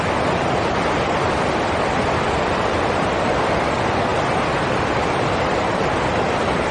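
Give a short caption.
A rocky stream rushing over a low ledge into small whitewater rapids: a steady, unbroken rush of water.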